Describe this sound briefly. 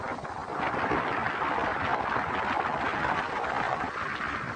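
Sea surf breaking and washing up a sandy beach in a steady rushing roar, mixed with wind on the microphone.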